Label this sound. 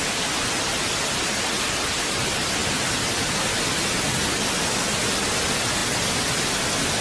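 static noise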